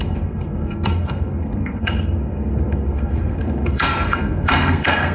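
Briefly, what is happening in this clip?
Plastic clips of a water softener's control valve housing clicking as the control circuit board is handled and pressed into place: light scattered clicks.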